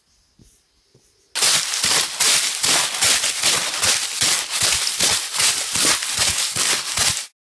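Footsteps crunching on a gritty concrete path, close to the microphone: faint at first, then loud from about one and a half seconds in at roughly three steps a second.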